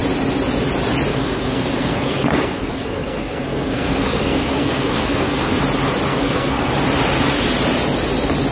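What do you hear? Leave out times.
Steady droning hum and hiss, with a few short sharp knocks of plywood sheets being handled.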